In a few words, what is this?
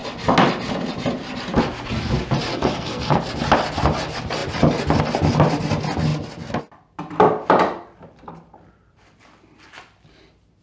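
hand plane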